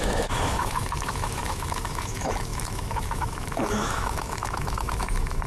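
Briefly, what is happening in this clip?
Bacon sizzling in a non-stick frying pan on a Trangia 25 methylated-spirits stove, with fat crackling.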